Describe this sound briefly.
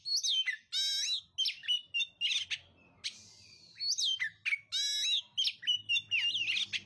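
Caged oriental magpie-robin (kacer) singing loudly.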